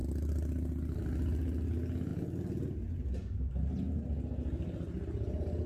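Harley-Davidson Sportster Forty-Eight Special's air-cooled V-twin through Khrome Werks Tapered 3 mufflers, running loud with a deep pulsing exhaust beat as the bike pulls away.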